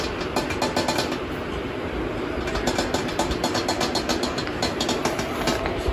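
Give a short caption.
Shih Tzu eating and licking from a hand: many quick, irregular wet mouth clicks over a steady low hum.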